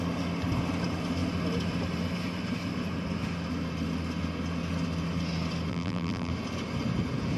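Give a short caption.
Yanmar YH850 combine harvester's diesel engine running steadily as it cuts and threshes rice, a constant low drone.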